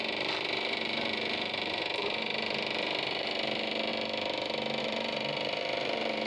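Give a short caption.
Running cutaway model of a tractor's engine and drivetrain: its sectioned pump, gears and shafts turning with a steady mechanical whir and clatter.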